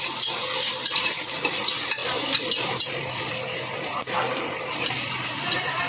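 Sliced onions sizzling in hot oil in a pressure cooker pot, stirred with a metal spatula that scrapes and clicks against the pot's bottom and sides.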